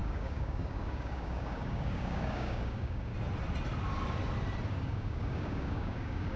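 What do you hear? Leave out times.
City street traffic noise heard while riding through town: a dense, steady low rumble with brief swells from passing vehicles.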